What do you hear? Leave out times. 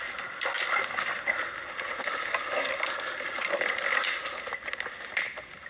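Footsteps crunching through dry twigs, pine needles and leaf litter on a forest floor: an irregular run of snaps and crackles from several people walking quickly.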